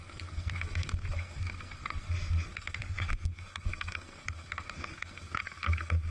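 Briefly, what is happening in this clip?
Hailstones pelting a helmet-mounted camera: a dense, rapid clatter of hard impacts over gusty wind rumble.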